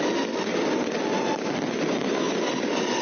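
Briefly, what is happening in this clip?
A long string of firecrackers going off in a dense, continuous crackle of rapid pops, loud and unbroken.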